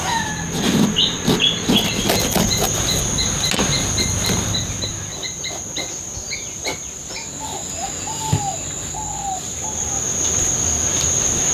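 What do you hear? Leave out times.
Outdoor ambience.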